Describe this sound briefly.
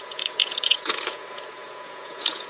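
Small side cutters snipping and picking at the plastic shell and silicone inside an LED bulb's base. The clicks and snaps come irregularly.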